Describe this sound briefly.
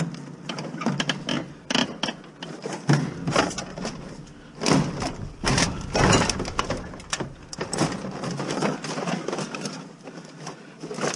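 Scrap being jammed into a tightly packed van.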